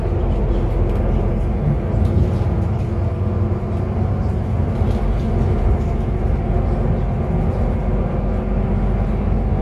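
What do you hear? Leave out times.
Solaris Urbino 12 III city bus driving along, heard from inside near the front: a steady engine and drivetrain hum with several held tones over low road rumble, and a few faint rattles.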